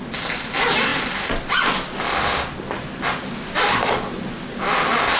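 Soft rustling and rubbing from hands and clothing moving close to the microphone, in several short swishes.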